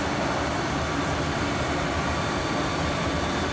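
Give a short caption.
A blown film extrusion line running: the steady whirring of its cooling blowers and drive motors.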